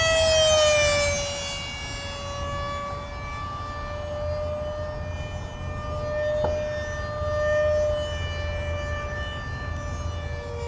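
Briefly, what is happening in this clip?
The 64 mm electric ducted fan of a BlitzRCWorks F-117 RC jet whining in flight.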